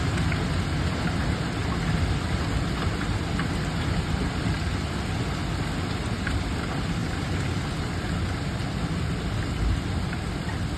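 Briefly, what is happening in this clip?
Heavy rain mixed with hail pouring down steadily, with scattered sharper ticks of hailstones striking hard surfaces.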